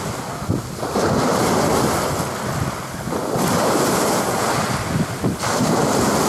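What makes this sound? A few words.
waves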